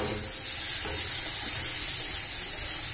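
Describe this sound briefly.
Mushrooms, capsicum and onion sizzling in butter in a wok, being stir-fried with a plastic spatula: a steady frying hiss with a few scrapes and taps of the spatula against the pan.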